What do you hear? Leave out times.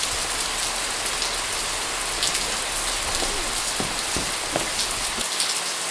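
Steady rain falling, with the patter of many individual drops.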